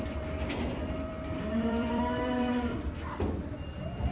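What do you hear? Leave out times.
Limousin calves mooing several times.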